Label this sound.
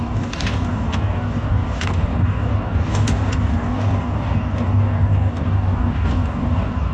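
wire connectors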